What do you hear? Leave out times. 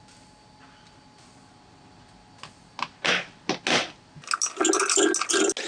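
A plastic spoon scraping and knocking against glass chopper bowls and plastic containers while scooping out minced garlic. A few separate knocks of the glass bowl being handled come first.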